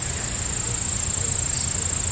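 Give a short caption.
Outdoor summer insect chorus: a steady, rapidly pulsing high-pitched trill runs throughout.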